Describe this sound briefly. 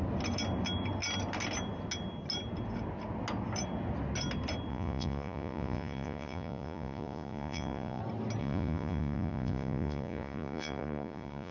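Tools and metal parts clinking and tapping during hand work on a Cummins ISX diesel engine's front gear train.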